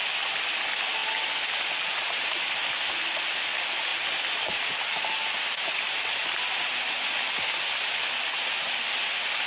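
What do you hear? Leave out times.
Steady rain falling.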